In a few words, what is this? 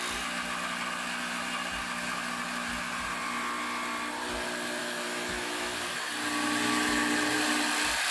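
jigsaw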